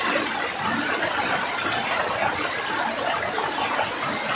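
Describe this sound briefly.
Small stream rushing and splashing over rocks in a steady wash.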